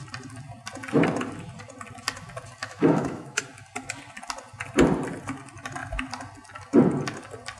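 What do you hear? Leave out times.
Fast touch-typing on an ASUS Marshmallow KW100 membrane keyboard: a rapid stream of faint, soft key presses from its really silent membrane switches.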